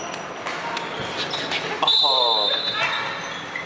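Dodgeballs knocking on a wooden sports-hall floor and off players, several sharp knocks in the first second, echoing in the large hall. About two seconds in, a player's voice calls out.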